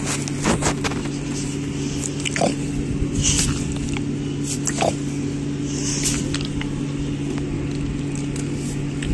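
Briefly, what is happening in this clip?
A steady low hum at a fixed pitch, with scattered short sharp clicks.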